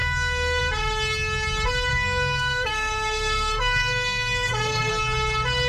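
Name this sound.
siren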